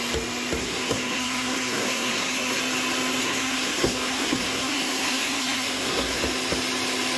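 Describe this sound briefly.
Centrifugal juicer motor running at high speed, shredding green apples pressed down the feed chute, with a steady whine and occasional knocks.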